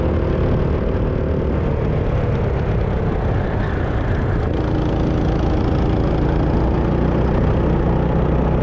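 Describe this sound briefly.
Go-kart engine running continuously.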